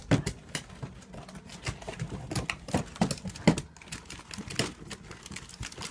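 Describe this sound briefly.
Plastic bag and wrapping paper crinkling and rustling in irregular crackles as a small dog burrows into a tote bag of wrapping-paper rolls.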